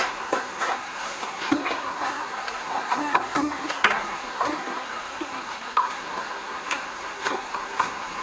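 High-pressure drain-jetting hose with a turbo drill nozzle working in a squat toilet's clogged drain: a steady hiss of jetting water under irregular clicks and knocks as the hose is fed in and strikes the bowl and pipe.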